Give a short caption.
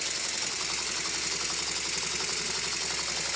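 Stuart triple expansion model steam engine running on compressed air while being run in: its pistons, rods and valve gear clatter in a fast, even beat.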